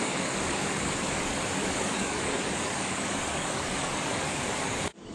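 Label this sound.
rain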